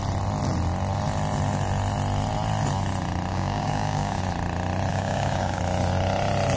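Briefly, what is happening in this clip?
Gas string trimmer engine running while cutting thin grass along a curb edge.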